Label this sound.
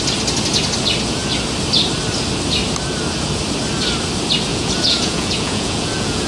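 animal calls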